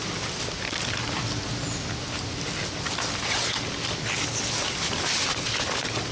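Nylon seat fabric of a folding camp chair rustling and flapping as it is worked over the chair's pole frame, with dry leaves crackling under it and a sharp click about three and a half seconds in.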